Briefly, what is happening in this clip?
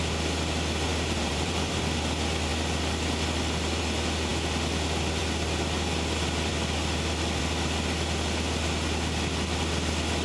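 Cessna 172's piston engine and propeller running at steady power in level flight, heard from inside the cockpit as a constant low drone.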